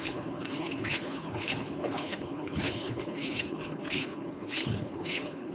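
A pet brush stroking through a chow chow's thick coat: short scratchy brushing strokes, about two a second.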